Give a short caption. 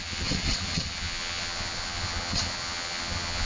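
Water pouring over a dam, a steady rushing noise.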